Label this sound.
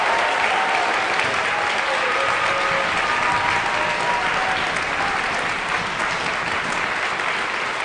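audience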